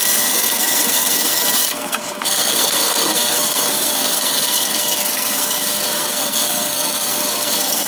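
120-grit sandpaper rubbed in rapid back-and-forth strokes along the steel edge of a drawknife, a steady scraping with a short break about two seconds in. The coarse grit is cutting small chips out of the cutting edge.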